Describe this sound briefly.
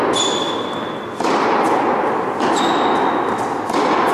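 Tennis rally on an indoor hard court.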